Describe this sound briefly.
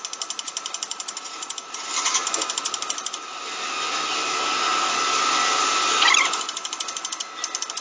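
Steel chipping hammer striking a flux-cored weld bead on steel plate to knock off slag.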